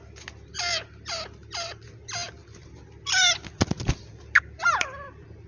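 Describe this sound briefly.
Female grey francolin (desi teetar) calling.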